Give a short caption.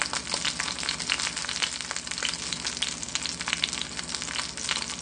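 Thick beef steak sizzling in bacon fat in a cast iron skillet: a steady, dense crackle of small pops and spits as it sears.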